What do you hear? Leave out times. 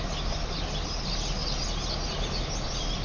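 Steady outdoor background hiss with many small birds chirping throughout.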